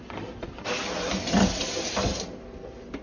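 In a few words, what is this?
water tap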